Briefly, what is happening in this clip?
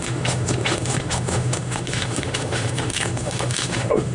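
Close-miked eating sounds: fingers squishing and mixing rice with curry gravy on a plate, along with wet chewing, making a steady stream of short smacks and clicks over a faint steady hum.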